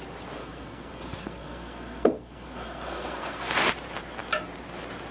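Handling sounds at a small engine's carburettor: a sharp knock about two seconds in, then a short hiss that swells and cuts off near four seconds, and a light click.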